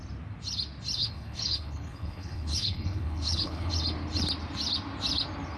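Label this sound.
bird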